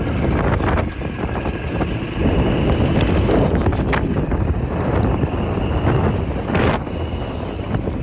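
Wind rushing over the microphone of a moving Hero Honda motorcycle, with the bike's engine running underneath.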